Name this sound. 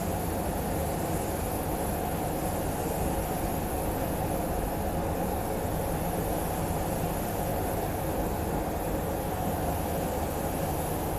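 spray gun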